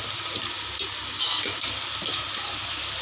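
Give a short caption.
Raw mutton pieces dropped by hand into hot onion-tomato masala in a pressure cooker, sizzling steadily, with a few louder short bursts as pieces land.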